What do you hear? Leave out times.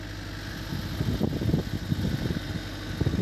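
A steady low mechanical hum like an idling engine.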